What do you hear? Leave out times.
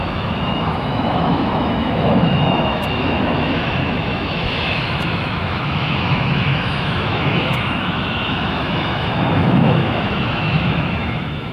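Aircraft engines running steadily: a low rumble under a whine of several high tones that drift slightly in pitch, swelling a little a few times.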